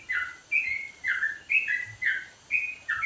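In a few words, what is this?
bulbul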